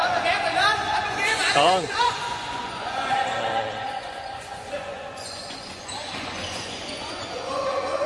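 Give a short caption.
A futsal ball being kicked and bouncing on a hard indoor court.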